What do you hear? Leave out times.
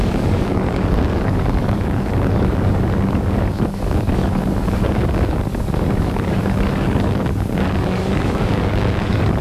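DJI Phantom 2 quadcopter's motors and propellers droning steadily, heard from the GoPro camera hanging under it, with wind rushing over the microphone.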